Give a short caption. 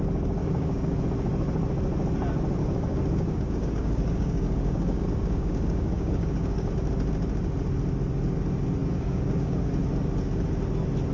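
Helicopter in flight: a loud, steady drone of rotor and engine.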